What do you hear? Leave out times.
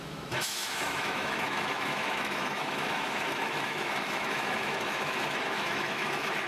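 An automatic wire fan-guard edge-trimming machine working in repeated cycles.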